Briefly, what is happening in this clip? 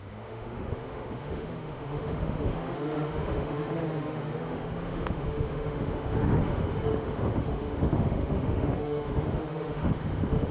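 Blade Chroma quadcopter's brushless motors and propellers droning with a steady pitched hum.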